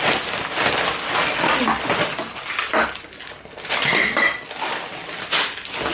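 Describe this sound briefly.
Baking molds and packaged kitchen utensils clattering and clinking as they are taken out of a plastic shopping bag and set down on a table, with bag rustling in between.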